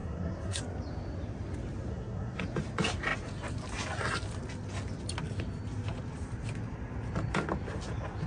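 Scattered light clicks and knocks of hand tools and plastic being handled around a Sprinter van's coolant overflow tank, over a steady low hum. A cluster comes about two and a half seconds in and the sharpest click near the end.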